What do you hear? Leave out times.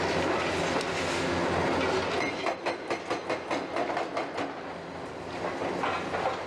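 The diesel engines of a Kiesel KMC 600 high-reach demolition excavator and a Hitachi excavator run steadily, with the crunching and clattering of masonry and debris being torn down and falling.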